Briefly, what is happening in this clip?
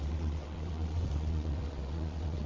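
Motorboat running at speed: a steady low rumble and rushing water along the hull and wake, with heavy wind buffeting the microphone.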